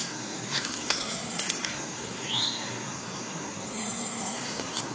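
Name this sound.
bird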